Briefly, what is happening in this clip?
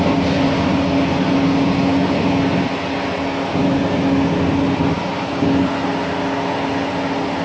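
Steady mechanical hum with several fixed tones, heard underwater through the camera, over an uneven low rumble of water movement.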